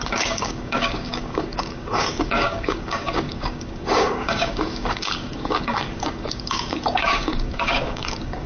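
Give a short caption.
Metal chopsticks clicking and scraping against a wooden board while picking up scraps of food, with close-up chewing in between.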